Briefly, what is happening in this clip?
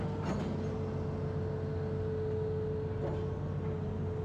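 Amphibious excavator's diesel engine running steadily under working load. A steady whine breaks off and returns several times, and there are scattered clanks and knocks from the machine.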